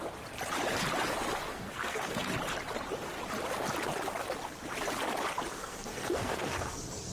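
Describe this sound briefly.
Water surging and splashing in rushing swells.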